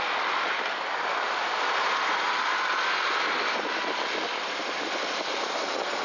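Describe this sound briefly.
City street traffic and a car's own road noise, a steady rushing wash.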